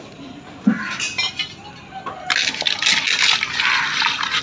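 A hand squishing and scraping wet ground curry-leaf masala around an aluminium pot, in rapid uneven strokes that grow loud about two and a half seconds in, after a quiet start while a little water is poured in.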